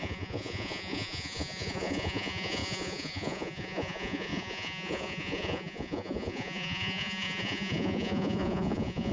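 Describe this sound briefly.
John Deere Timberjack 1110D forwarder's diesel engine running as its crane works.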